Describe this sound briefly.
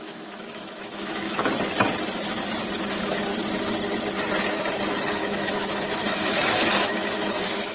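Drill press with a Forstner bit running steadily and boring into pallet wood.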